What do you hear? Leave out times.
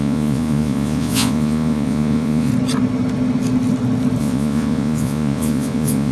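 Steady motor hum of a running pellet grill's fan, with soft squishing of smoked chuck roast being pulled apart by forks and occasional sharp clicks of fork tines against the plastic cutting board.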